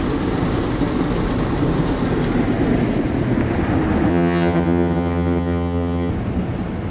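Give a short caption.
Automatic car wash machine running over the car, heard from inside the cabin: water spraying on the body and glass over the machine's rumble.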